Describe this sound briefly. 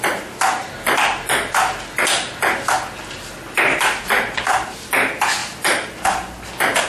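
Table tennis rally.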